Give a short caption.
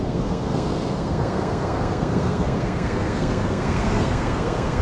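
Steady wash of sea waves and surf, with wind buffeting the microphone on a kayak out at sea.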